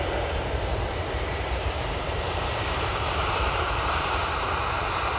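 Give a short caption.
Jet airliner engines running on the airport runway.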